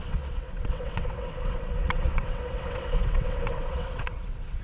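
Wind buffeting the microphone of a camera on a bicycle riding a pump track, under a steady hum from the tyres rolling on the track surface with scattered rattling clicks from the bike. The tyre hum and clicks fade about four seconds in.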